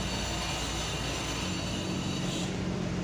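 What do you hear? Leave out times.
Steady background rumble and hiss.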